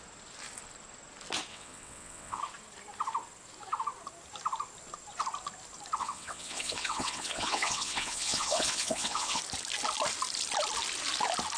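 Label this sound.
pouring water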